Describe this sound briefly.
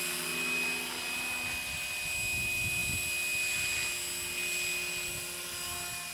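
GAUI Hurricane 425 RC helicopter spooling up.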